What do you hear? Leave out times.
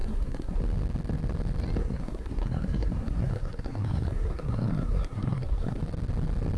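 Jet airliner's wing-mounted turbofan engines at takeoff power, with the wheels rumbling along the runway, heard from inside the cabin: a loud, steady noise, heaviest in the low rumble.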